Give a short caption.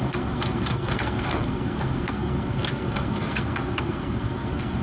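Scattered light clicks and small metallic rattles from handling parts and wiring inside an open furnace cabinet, over a steady low hum.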